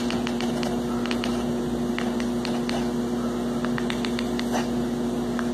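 Tabby kitten chattering: scattered soft clicks of its jaw and teeth in small clusters, the sound a cat makes while fixed on prey it cannot reach. A steady low hum runs underneath.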